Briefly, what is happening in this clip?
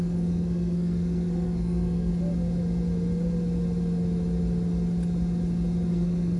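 Inside the cabin of a Boeing 717-200 taxiing on the ground: its rear-mounted Rolls-Royce BR715 turbofans running at idle, a loud, steady drone with a strong low hum.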